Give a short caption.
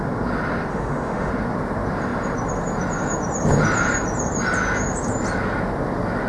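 A crow cawing repeatedly over a steady background noise.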